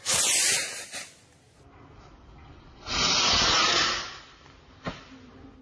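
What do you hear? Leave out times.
Diwali firework rocket launching: a faint fizzing from the lit fuse.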